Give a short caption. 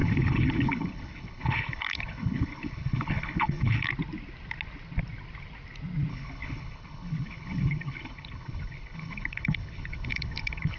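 Muffled underwater sound picked up by a swimmer's camera in its waterproof housing: dull surges of moving water and bubbles.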